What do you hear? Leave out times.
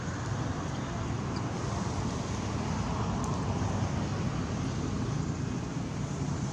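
Steady background rumble of road traffic.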